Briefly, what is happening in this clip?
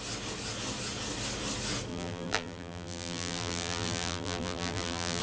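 Fingertips rubbing damp paper backing off an image transfer on a painted coaster, a steady scrubbing worked in circles to roll the paper away in bits.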